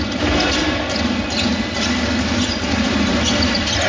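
A basketball being dribbled on the hardwood court over the steady noise of the arena crowd.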